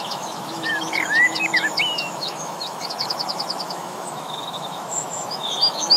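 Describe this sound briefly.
Songbirds singing and calling: scattered short chirps and whistles.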